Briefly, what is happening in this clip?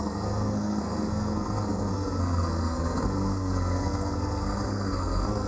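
DJI Phantom quadcopter's motors and propellers whirring close to the microphone, their pitch wavering as the drone manoeuvres, with wind rumbling on the microphone.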